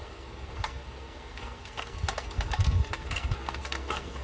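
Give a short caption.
Scattered light clicks and taps of a plastic model car body being handled and turned over in the hands, with a few low bumps.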